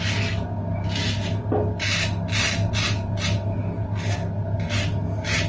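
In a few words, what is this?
safety razor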